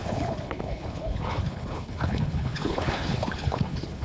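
Golden retriever wading in shallow river water: faint, scattered splashing and sloshing, busier in the second half, over a steady low rumble.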